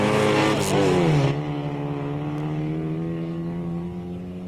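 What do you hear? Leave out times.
Folkrace cars' engines racing on a dirt track, their pitch rising and falling over and over as they accelerate, lift off and shift through the corners.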